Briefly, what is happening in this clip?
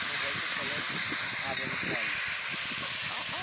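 Seasoned meat sizzling in a pot of hot oil as it is tipped in and stirred with a spoon.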